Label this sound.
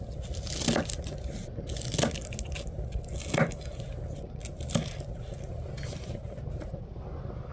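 knife chopping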